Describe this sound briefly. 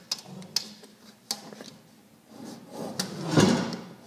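Handling of measuring and marking tools against drywall.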